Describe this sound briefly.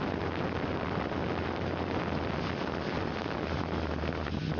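Multicopter drone's motors and propellers running in flight.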